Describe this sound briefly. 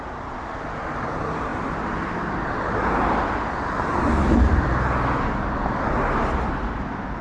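Street traffic.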